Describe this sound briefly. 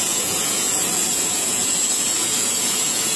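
A PE helical corrugated pipe extrusion line running.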